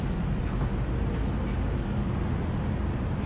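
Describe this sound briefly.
Heavy diesel engines running in a steady low drone.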